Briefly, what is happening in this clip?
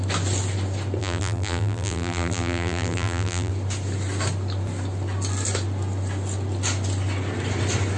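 Two people chewing pizza close to the microphone: soft wet mouth sounds and many small irregular clicks, over a steady low hum.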